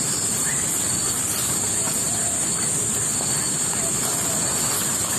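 Steady high-pitched drone of insects in the surrounding vegetation, unbroken, over a constant low hiss.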